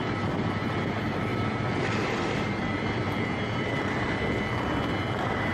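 Newag Impuls 2 electric multiple unit standing at an underground platform, its onboard equipment humming: a steady low drone with thin steady whines above it, echoing in the station.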